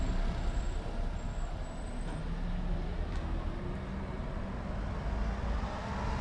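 Steady outdoor street noise: a low, continuous rumble of road traffic with faint clicks now and then.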